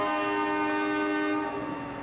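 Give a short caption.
A train's horn sounds as it departs: a brief faint note.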